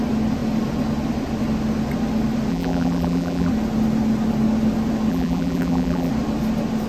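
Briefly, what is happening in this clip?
Small, sharp metal clicks from handling a folding knife and a small driver during reassembly, about half a dozen spread out.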